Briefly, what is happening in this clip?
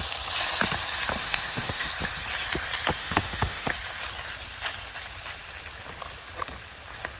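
Chunks of cod, smoked haddock and salmon frying in hot olive oil in a pan: a steady sizzle full of crackles and pops, freshly added fish, gradually growing quieter.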